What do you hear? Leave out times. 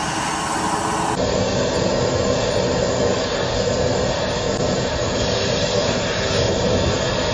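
Dryer vent cleaning machine running steadily: a motor with a strong rush of air as its rotary brush cable works in the duct, blowing lint out of the vent.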